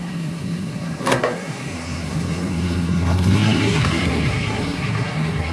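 Old car's engine running, with a car door slamming shut about a second in. The engine then grows louder as the car pulls away, easing off toward the end.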